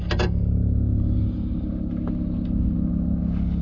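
Steady low hum of an idling vehicle engine, with a couple of sharp clicks near the start as the oil dipstick is drawn out of its tube.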